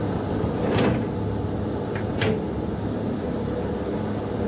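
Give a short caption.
Hydraulic excavator's diesel engine running steadily under working load, with a handful of sharp knocks from the machine at work.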